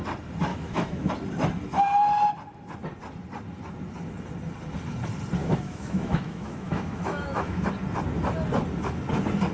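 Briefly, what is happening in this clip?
Steam locomotive working hard.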